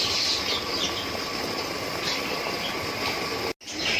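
Jaggery-and-water syrup at a rolling boil in an open steel pot, a steady bubbling hiss. It cuts out briefly just before the end.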